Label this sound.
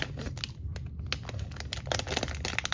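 plastic packaging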